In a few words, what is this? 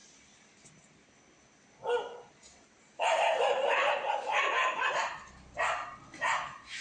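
dog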